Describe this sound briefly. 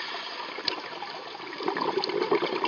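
Scuba regulator breathing heard underwater.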